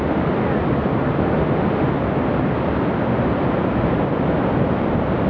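Upper Krimml Waterfall: a large mountain waterfall crashing onto rock in a steady, loud, unbroken rush of water.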